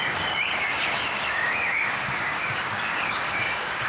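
Outdoor background ambience with small birds chirping briefly at intervals over a steady hiss, and a thin steady high tone behind it.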